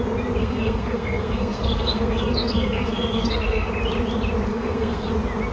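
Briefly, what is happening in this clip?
A honeybee swarm in flight: a dense, steady hum of thousands of bees in the air as part of the colony leaves with the old queen to find a new home.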